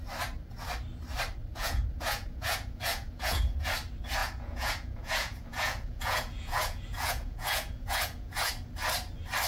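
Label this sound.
dog brush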